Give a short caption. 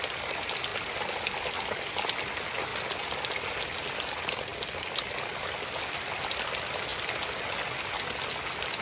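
Heavy rain pouring onto a waterlogged paved path, drops splashing into standing water in a steady hiss.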